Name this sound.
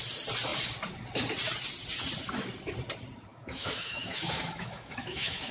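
packaging machine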